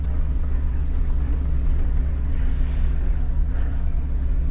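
Steady low electrical hum on the recording, unchanging throughout.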